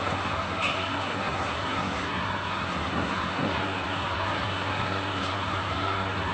vancouver, davie street, subway construction
sound of work at a big street construction for the new vancouver airport subway
soundmap nrw: social ambiences, art places and topographic field recordings
davie street corner to mainland